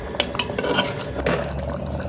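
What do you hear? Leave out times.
A ladle stirring curry in an aluminium pressure cooker, with scattered scrapes and clicks against the pot's sides.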